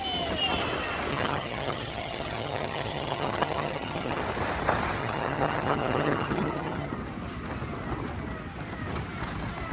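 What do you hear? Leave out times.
Riding a two-wheeler through city traffic: steady engine, road and wind noise.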